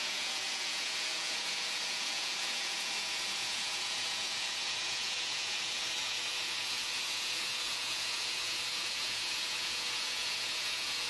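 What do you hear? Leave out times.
Band sawmill running and cutting through an acacia hardwood log: a loud, steady hiss of the blade in the wood over the hum of the machine.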